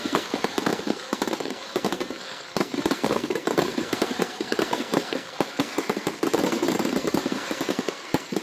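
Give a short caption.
Fireworks going off in a rapid, unbroken barrage of bangs and crackling.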